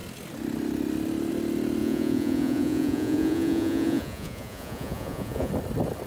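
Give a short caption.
Small motorcycle engine pulling hard under throttle.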